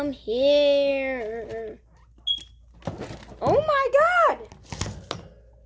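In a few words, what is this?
human voice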